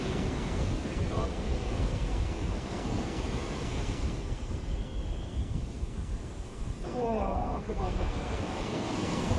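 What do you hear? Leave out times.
Ocean surf washing up a beach, with heavy wind buffeting the microphone. It starts abruptly after a moment of silence.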